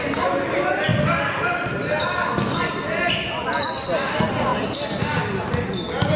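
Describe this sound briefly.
Voices of spectators and players calling out in an echoing gym, with a basketball bouncing on the hardwood floor and sneakers moving on the court.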